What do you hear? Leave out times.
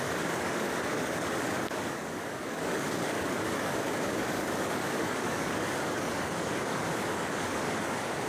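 Rushing whitewater of a creek in flood.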